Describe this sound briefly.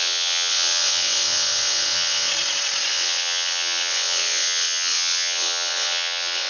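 Electric arc welding on a metal frame.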